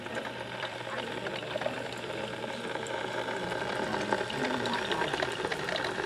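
Hamilton Beach electric kettle heating water: a steady hiss that grows slightly louder, with a few faint ticks.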